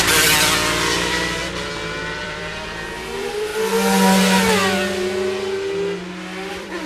Jacksons Ln, Scarborough, UK - olivers mount road racing ... 2021 ...
bob smith spring cup ... ultra-light weights qualifying ... dpa 4060s to MixPre3 ...
22 May 2021, ~12:00